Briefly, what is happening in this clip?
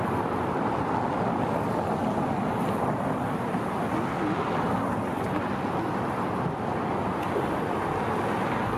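Busy city-avenue traffic: cars driving along cobblestone paving, a steady dense noise of engines and tyres.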